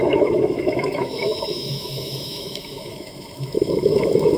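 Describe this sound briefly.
A scuba diver's breathing heard underwater.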